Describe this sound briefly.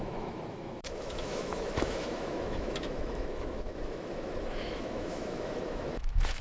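Wind buffeting the microphone with a heavy low rumble.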